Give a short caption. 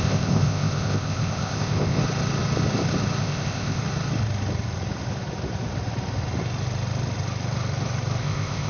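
Motorcycle engine running steadily as it is ridden along a road, over a constant rushing noise.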